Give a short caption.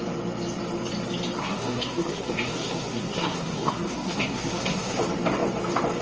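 Water running from a kitchen tap into the sink as hands are washed, with a few small knocks and clatters.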